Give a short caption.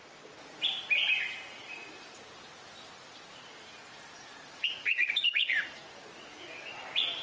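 Red-whiskered bulbul singing.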